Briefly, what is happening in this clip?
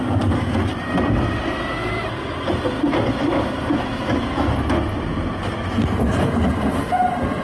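Automated side-loading garbage truck working: the diesel engine runs steadily under a whine from the hydraulic lifting arm, with sharp knocks as carts are gripped, lifted and shaken out over the hopper.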